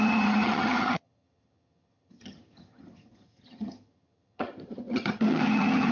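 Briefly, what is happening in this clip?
SQ Professional countertop blender running, blending cooked carrots and turmeric in water.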